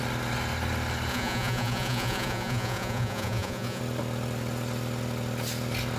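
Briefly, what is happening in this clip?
Heavy flatbed truck's diesel engine running steadily at low revs while the fully loaded truck crawls around a tight turn, with a few light knocks scattered through.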